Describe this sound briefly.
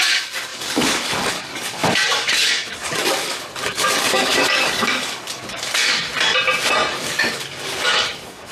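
Parts of a hydraulic spring compressor being unpacked.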